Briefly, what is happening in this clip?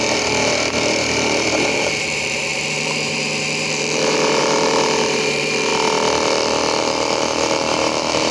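Small motor of a mini metal lathe (model ZRCC01036) running steadily with its chuck spinning, the lathe tool turning a wooden dowel.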